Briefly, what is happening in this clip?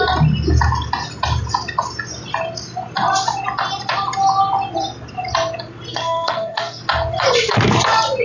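A two-week-old pug puppy suckling milk from a feeding syringe: soft wet smacking clicks and small squeaks.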